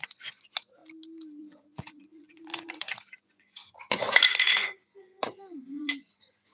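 Sharp clicks and crackles of a plastic bag and leaves as a rose-ringed parakeet picks at amaranth greens, with a louder crinkling rustle of the bag a little past halfway. A person's voice holds a low sung note twice, and the pitch dips once between them.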